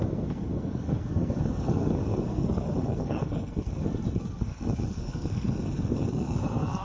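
Sportfishing boat running under way: steady engine noise with the wake rushing astern. Near the end a person lets out one drawn-out shout that rises slightly in pitch.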